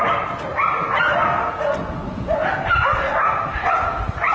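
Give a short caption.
A pack of hunting dogs barking continuously, with many barks overlapping.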